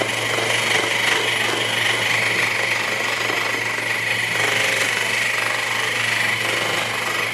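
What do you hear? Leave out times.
Handheld percussion massage gun running steadily, its head hammering against a person's back.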